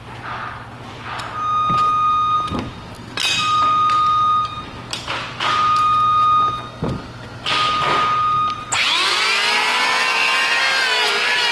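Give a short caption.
Electric hand planer shaving yellow cedar.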